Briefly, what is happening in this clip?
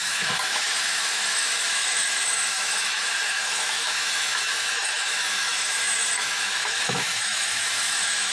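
Heat gun blowing: a steady hiss of hot air with a faint high whine from its fan. It is heating a sheet of plastic bottle stretched over chipboard to shrink it tight.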